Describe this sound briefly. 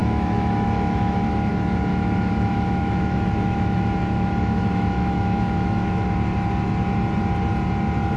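GE90-115B turbofan of a Boeing 777-300ER heard from the cabin during the climb after takeoff.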